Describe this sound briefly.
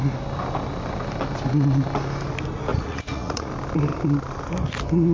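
Single-deck bus engine running as the bus pulls slowly round a tight turn: a steady low rumble with a faint whine. Short hummed 'mm' sounds from a person come and go over it.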